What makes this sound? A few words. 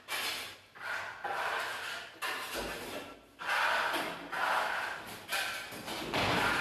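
trowel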